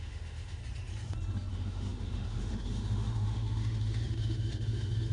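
A car engine running with a steady low-pitched sound, growing louder from about one and a half seconds in.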